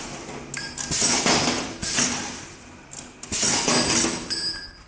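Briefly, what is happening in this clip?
Automatic stainless-steel tube cutting machine running its cycle.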